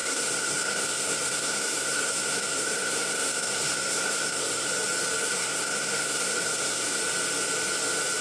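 Electric air pump running steadily with a constant whine and airy hiss, blowing up a row of latex balloons.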